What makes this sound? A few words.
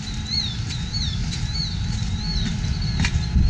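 bird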